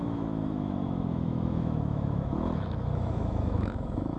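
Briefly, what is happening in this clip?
Motocross bike engine launching hard.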